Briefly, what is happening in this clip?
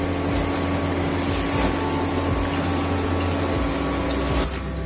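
Soyabean kachori deep-frying in hot mustard oil in an iron kadhai, a steady sizzle under a constant hum.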